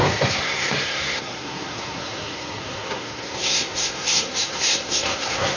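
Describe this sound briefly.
A steel drawknife blade knocks against a stainless steel sink.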